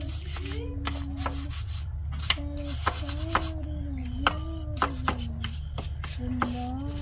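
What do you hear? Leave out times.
A wire brush scraping a metal window frame in short, irregular strokes, while a person hums a wandering tune over it. A steady low hum runs underneath.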